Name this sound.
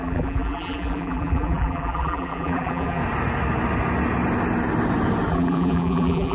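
bus engine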